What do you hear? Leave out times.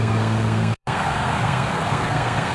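A steady low engine hum, like a motor idling, over the continuous rush of flowing water.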